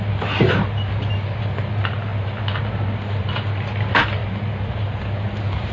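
A room door being shut, with a soft knock about half a second in and a sharp latch click about four seconds in, over a steady low hum.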